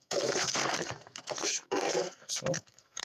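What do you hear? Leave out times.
Handling noise from the recording phone being turned and moved: loud rustling and scraping against fabric.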